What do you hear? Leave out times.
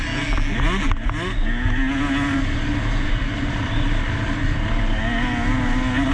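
Two-stroke KTM 150 SX motocross bike racing, its engine revving up and down over and over as it accelerates, shifts and slows, over a steady low rumble.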